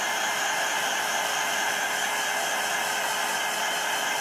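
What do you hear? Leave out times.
Handheld craft heat tool running at a steady pitch, a constant motor whine over the rush of hot air, as it is waved over a painted journal page to dry it.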